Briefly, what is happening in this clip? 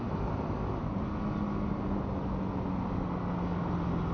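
Motorcycle engine heard from the rider's seat while riding in traffic.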